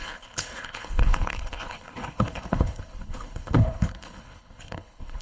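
Inflated long latex balloons being handled and tied together at the necks: scattered short knocks and rubbery rubbing sounds, with a louder knock a little under four seconds in.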